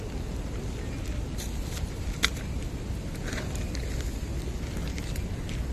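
Cats crunching dry kibble from a food dish, a string of irregular small crackling clicks with one sharper click about two and a half seconds in, over a steady low rumble.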